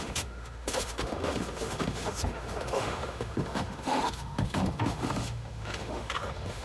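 Irregular clicks, knocks and rustles of objects and packaging being rummaged through and handled.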